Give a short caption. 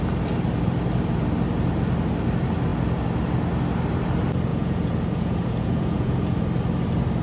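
Steady low hum of an idling vehicle engine, unchanging throughout.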